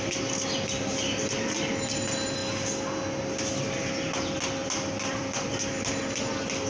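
A toddler's sandals stepping on a concrete floor: a string of light, irregular clicks, a few a second, over a steady hum.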